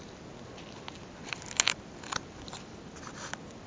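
Footsteps crunching on a stony gravel dirt track, an irregular series of crisp steps, the loudest a little under two seconds in.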